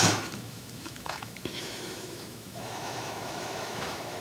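A short puff of breath near the start, then faint room tone.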